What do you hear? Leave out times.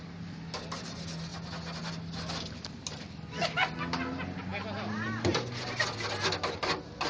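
Indistinct voices over a steady low hum.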